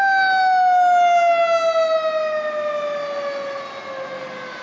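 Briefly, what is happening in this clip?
Fire engine siren on an emergency run, from a 2018 Seagrave Marauder II pumper.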